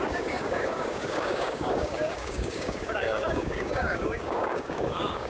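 Sea surf breaking and washing over a rocky seawall, with wind noise on the microphone. People's voices chatter over it now and then.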